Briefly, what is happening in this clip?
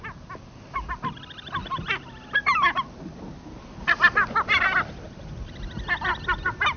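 Gulls calling.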